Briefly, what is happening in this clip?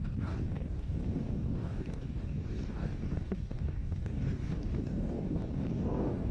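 Mountain bike rolling fast over rough trail, wind rumbling steadily on the camera microphone with many small clicks and rattles from the bike over the ground.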